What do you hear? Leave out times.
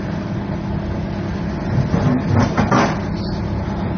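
LG MH-3948WC microwave oven running on a direct start with a steady low hum from its fan, turntable motor and transformer, with a few sharp knocks. It runs without heating the load: a no-heat fault.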